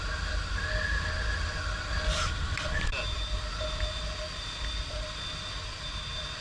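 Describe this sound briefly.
Motorcycle under way, its engine and the wind on the mount making a steady low rumble with road hiss.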